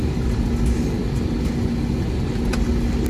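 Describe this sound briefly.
Airliner cabin noise: a steady low rumble with a constant hum from the engines and airframe.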